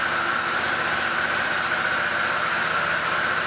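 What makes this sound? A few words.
motorcycle engine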